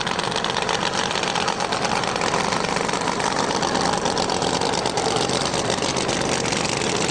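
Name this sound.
dragster engine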